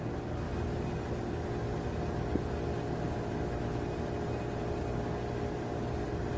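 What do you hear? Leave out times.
Steady mechanical hum with a hiss, unchanging throughout.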